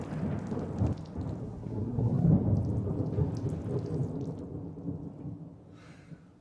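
Thunder with rain: a low rumble that swells about two and a half seconds in, then dies away over the next few seconds.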